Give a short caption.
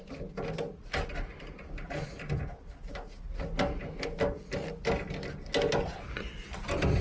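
Small irregular clicks, scrapes and taps of a screwdriver and wire working at a furnace control board's terminal screw, as a thermostat common wire is fastened.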